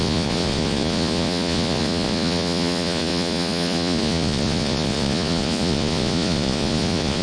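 Steady machine drone with a constant low hum, unchanging throughout.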